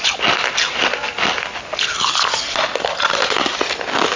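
Close-up eating sounds of starfish-shaped, sugar-coated jelly candies being bitten and chewed: irregular crunchy, crackly bites, with one sharp snap a little past halfway.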